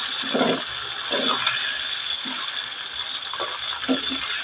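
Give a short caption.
Marinated chicken pieces deep-frying in hot oil in a wok: a steady sizzle full of small crackling pops. A spatula turning the pieces knocks and scrapes against the wok a few times.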